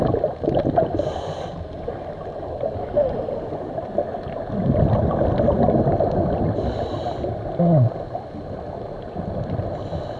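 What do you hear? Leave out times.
Muffled water noise as heard through an underwater camera housing.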